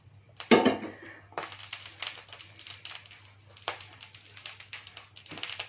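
A nonstick tawa set down on a gas stove grate with a single knock about half a second in, then ghee heating in the pan, crackling faintly and continuously as it comes up to temperature.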